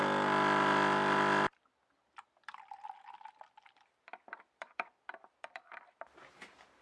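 Espresso machine's pump buzzing steadily while coffee runs into a cup, cutting off suddenly about one and a half seconds in. Then, more quietly, milk is poured from a carton into an enamel mug, with a few light clicks and knocks.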